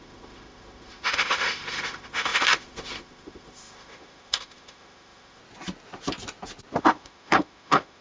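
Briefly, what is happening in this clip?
A wooden mallet striking a chisel that is chopping into plywood: several dozen sharp taps that come faster and faster.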